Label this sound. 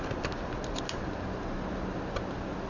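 hands handling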